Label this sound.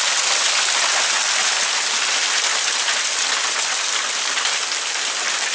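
hail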